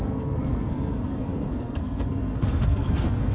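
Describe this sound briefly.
Road noise inside a moving car's cabin.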